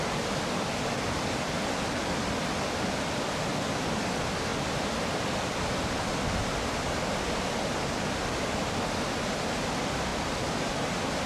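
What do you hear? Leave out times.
Steady outdoor rushing noise, even and unbroken, with a few faint high chirps.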